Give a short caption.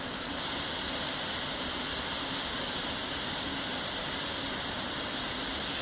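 PKP EP09 electric locomotive standing at the platform, its cooling blowers running: a steady fan-like hum with a few held tones over it.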